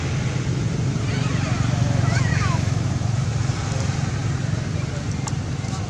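A steady low rumble, like a motor running in the background, under faint voices. A few short high gliding calls come about one and a half seconds in.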